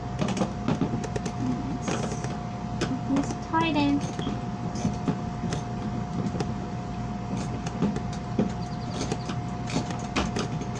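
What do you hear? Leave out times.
Irregular clicks and clinks of a hand wrench and screwdriver working the bolts of a wagon during assembly, over a steady hum.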